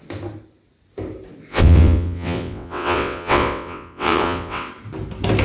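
Interior door's lever handle and latch worked over and over: a run of sharp clacks and knocks, the loudest a heavy thud about one and a half seconds in.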